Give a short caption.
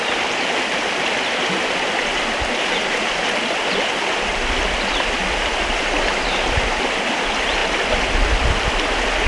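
Steady rushing noise like a nearby creek running.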